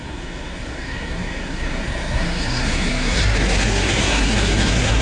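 A road vehicle driving past, its noise swelling over a few seconds and loudest from about three and a half seconds in, with a deep engine rumble under the tyre noise.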